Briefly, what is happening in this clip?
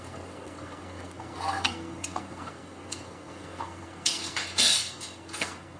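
Kitchen tongs clicking and scraping against a nonstick frying pan as a toasting sandwich is gripped and turned.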